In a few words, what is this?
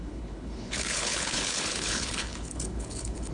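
aluminium foil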